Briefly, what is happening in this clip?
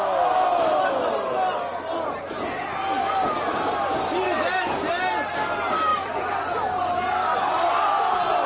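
Crowd of wrestling spectators shouting and cheering, many voices overlapping without a break.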